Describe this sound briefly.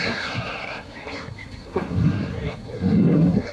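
Bush pig squealing in high, wavering cries while lions seize it, with deep lion growls in between.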